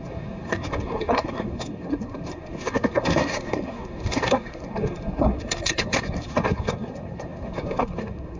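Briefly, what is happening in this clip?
Irregular light knocks and clicks of plastic pipe being handled and set against a brick wall during pipe fitting.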